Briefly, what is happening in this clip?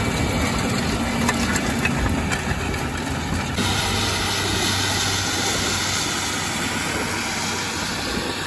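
Claas Challenger 75E crawler tractor's diesel engine running steadily under load while it pulls a Väderstad Top Down cultivator through the soil.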